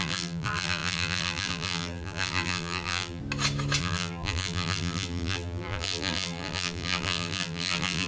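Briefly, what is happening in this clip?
A hand file or rasp worked back and forth in quick, even, continuous strokes, shaping a crossbow part.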